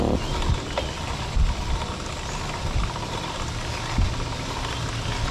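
A motor vehicle's engine running loud and steady, cut off abruptly under half a second in. Then quieter wind rumble and road noise from a moving bicycle, with a few short thumps and knocks.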